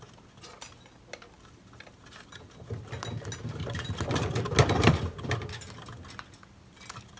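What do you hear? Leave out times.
Chinchillas moving about in a wire cage: scattered faint clicks and scratches.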